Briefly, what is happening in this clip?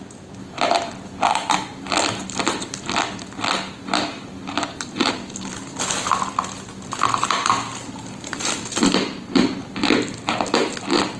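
A person biting and chewing dry lumps of white chalk.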